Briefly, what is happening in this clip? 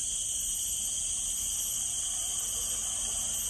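Forest insects droning in several steady, high-pitched bands.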